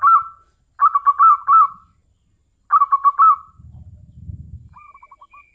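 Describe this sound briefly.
Zebra dove (perkutut) cooing: three quick bursts of rapid staccato coo notes.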